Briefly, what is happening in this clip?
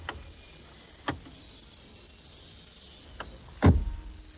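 Scattered knocks and thuds.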